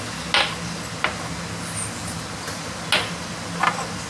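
A steel spoon clinking against small ceramic dishes and a glass mixing bowl as spices and paste are scraped into raw chicken: four short, sharp clinks in two pairs, the first of each pair the louder.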